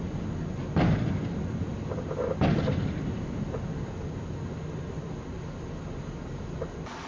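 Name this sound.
machine gun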